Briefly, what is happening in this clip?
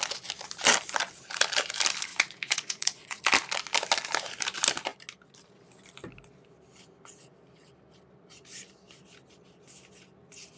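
Trading-card pack wrappers being torn open and crinkled, in three long spells of crackling, with scattered sharp clicks in the quieter gaps between.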